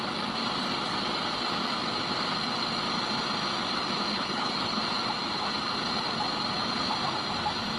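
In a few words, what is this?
machine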